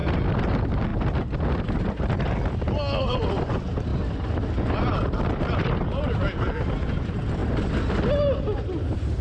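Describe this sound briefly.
Wind buffeting the microphone over the rumble of a suspended swinging roller coaster running along its track.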